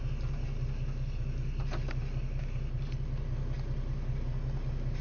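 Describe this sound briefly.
Car engine running at low speed, heard from inside the cabin as a steady low hum.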